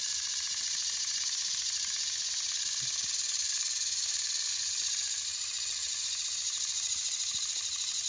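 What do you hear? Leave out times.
Battery-powered Thomas & Friends toy engines whirring as they push head-on against each other on plastic track, a steady high motor-and-gear noise. Later come clicks and rattles of plastic toys being handled.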